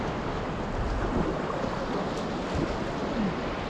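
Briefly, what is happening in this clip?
Loud, steady rush of river whitewater, with gusts of wind buffeting the microphone.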